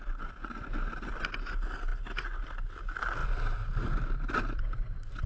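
Snowboard sliding and carving over snow at speed, with wind rushing over the GoPro's microphone: a loud steady rumbling rush broken by a few sharp knocks.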